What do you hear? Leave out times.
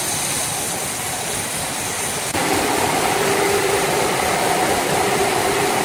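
Horizontal band sawmill running, its blade sawing lengthwise through a large log with a steady noise that changes abruptly a few times.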